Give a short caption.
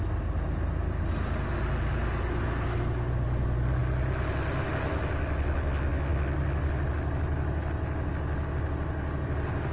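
Western Star truck's Detroit diesel engine running under way, heard from inside the cab, loud and steady, its low note stepping up and down several times as the revs change.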